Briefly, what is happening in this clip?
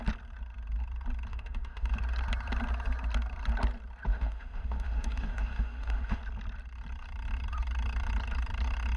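Mountain bike rolling down rocky dirt singletrack, heard through an action camera's microphone: a steady heavy wind rumble on the microphone, with frequent knocks and rattles as the bike jolts over rocks.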